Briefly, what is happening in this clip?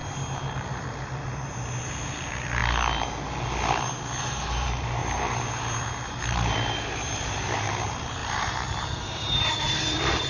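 Electric Logo 600 SE radio-controlled helicopter spooling up.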